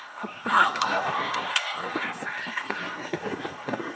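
Players and spectators calling out across a soccer field, with one loud shout about a second in.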